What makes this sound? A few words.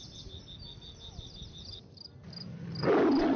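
tiger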